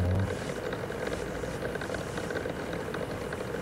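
A brief murmur of a man's voice just after the start, then a steady faint hum from an old desktop computer's cooling fan, heard through a video call.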